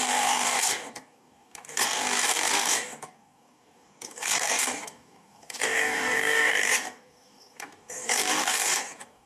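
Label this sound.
tape recorder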